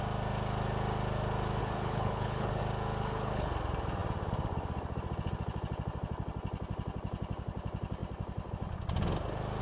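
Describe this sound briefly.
Troy-Bilt Pony riding mower's replacement engine running steadily. Its note changes a few times.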